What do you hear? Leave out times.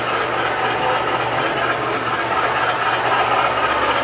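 O-gauge model trains running on a layout: a steady rolling rumble of metal wheels and motors on the track, with a steady low hum underneath.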